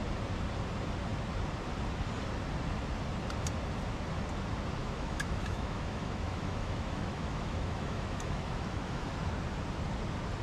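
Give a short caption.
Steady rushing of a fast river, an even, unbroken noise heaviest in the low range, with a few faint clicks over it.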